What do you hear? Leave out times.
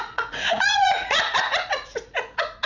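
People laughing hard after a joke.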